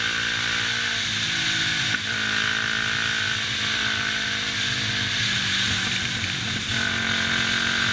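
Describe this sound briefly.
Sport quad's single-cylinder engine pulling through the gears at speed, revs rising and falling again and again over a steady wind rush.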